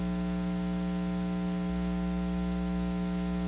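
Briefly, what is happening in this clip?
Steady electrical mains hum with a buzz of many overtones on a dead broadcast feed carrying no programme sound.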